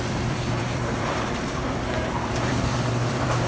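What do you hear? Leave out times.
Electric garage door opener running as it raises a sectional garage door.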